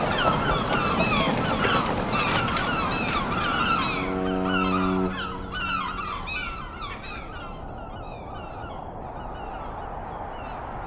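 A flock of birds calling over and over, many short calls overlapping. About three and a half seconds in comes a single low, steady tone lasting about a second. The calls fade out gradually toward the end.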